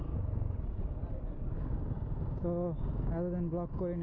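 Motorcycle being ridden, its engine running in a steady low rumble.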